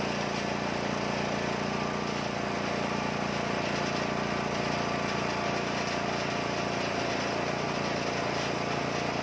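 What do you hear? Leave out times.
Homemade band sawmill running steadily: its petrol engine drives the band blade through a hardwood log as the saw head travels along the cut.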